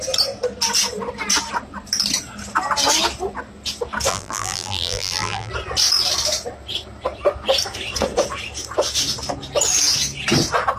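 Budgerigars chattering: many short, high chirps overlapping irregularly, as from several birds in one cage.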